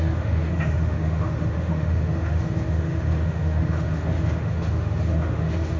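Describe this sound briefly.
Pan of crabs heating on a gas stove.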